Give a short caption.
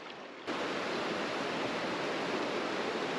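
Creek water rushing over rocks, a steady noise that jumps up and down in level several times where the clips change.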